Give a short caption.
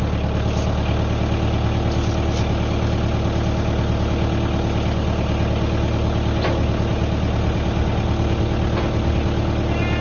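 Kubota tractor's diesel engine running.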